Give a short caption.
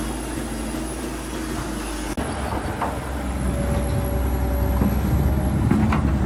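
Kobelko SK200 excavator's diesel engine running steadily, heard close to the open engine bay.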